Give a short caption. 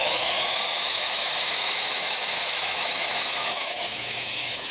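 Electric miter saw spinning up with a rising whine and cutting through wooden boards, in several loud bursts that cut off abruptly.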